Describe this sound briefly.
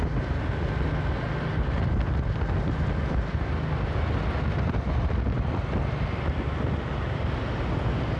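Steady wind rumble on the microphone of a moving motorcycle, with road and traffic noise underneath.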